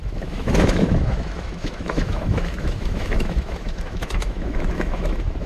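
Hardtail mountain bike ridden over a rough, rooty trail: tyres rolling on dirt and roots with the chain and frame rattling and knocking at every bump, and a heavier jolt about a second in. A low rumble of wind on the microphone runs underneath.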